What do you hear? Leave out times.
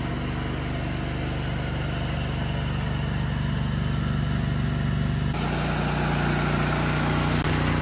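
Engine-driven welding machine running steadily, its hum shifting in pitch abruptly several times.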